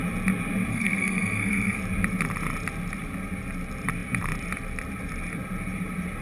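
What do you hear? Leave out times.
Steady rumble of a vehicle driving along an asphalt street, with engine and road noise heard close up from a camera mounted low on the vehicle.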